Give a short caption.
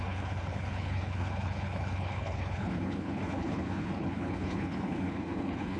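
A large vehicle engine running steadily with a loud drone.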